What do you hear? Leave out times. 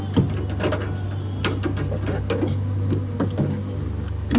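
Sheet-steel wheel-tub lip being bent and torn with locking pliers: irregular metallic creaks and clicks.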